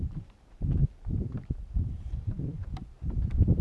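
Footsteps on weathered wooden dock planks: irregular heavy thuds about two a second, with a few sharp clicks.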